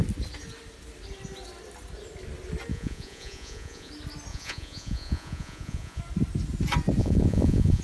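Outdoor ambience: low, irregular rumbling noise that swells again near the end, with a few faint bird chirps above it.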